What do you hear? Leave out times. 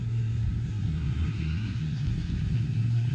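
Cars and a pickup truck driving past one after another, their engines rising and falling in pitch as each one accelerates by.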